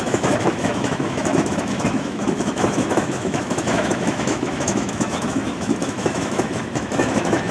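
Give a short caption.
A freight train of empty stake-sided log wagons rolling past at steady speed, with a continuous running noise of wheels on rail.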